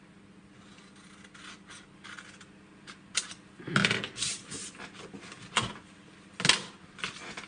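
Scissors snipping through patterned craft paper, several sharp cuts starting about three and a half seconds in, mixed with paper being handled and set down, over a faint steady hum.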